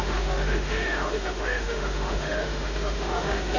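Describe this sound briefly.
Steady engine drone and road rumble of a moving truck, heard from its open back, with voices talking now and then in the background.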